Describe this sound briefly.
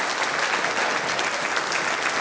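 Audience applauding.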